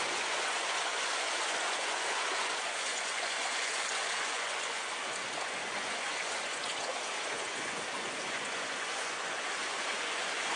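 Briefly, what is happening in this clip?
Sea water washing and lapping against rocks on a rocky shore, a steady hiss of surf.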